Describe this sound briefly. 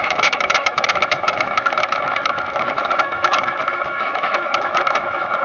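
Potato harvester running.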